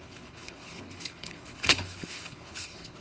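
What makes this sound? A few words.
card pack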